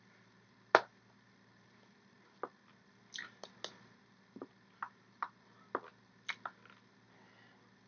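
Hands slapping and tapping against each other and the chest during sign language: about a dozen short, sharp, irregularly spaced smacks, the loudest about half a second in, over a faint steady hum.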